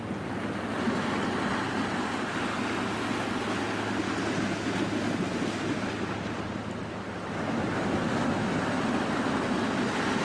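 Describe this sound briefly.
Small waves breaking and washing over a cobble-and-boulder beach, the surf swelling and ebbing in a continuous wash.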